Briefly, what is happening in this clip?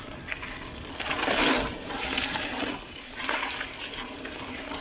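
Wind buffeting an action camera's microphone over the rush of mountain bike tyres rolling on a sandy dirt trail, with a few louder knocks and rattles as the bike goes over bumps.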